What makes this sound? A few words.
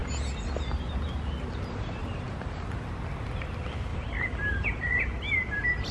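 bird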